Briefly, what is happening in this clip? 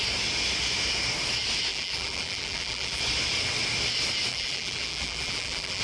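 Night insect chorus of crickets and other bugs: a steady high trill.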